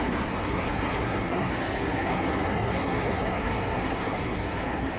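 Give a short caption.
Sea waves washing over shore rocks: a steady rushing of surf.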